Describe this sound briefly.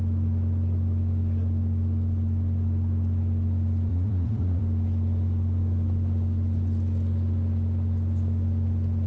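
Steady low hum of a ship's engines and machinery under way, one even drone that holds the same pitch and level throughout.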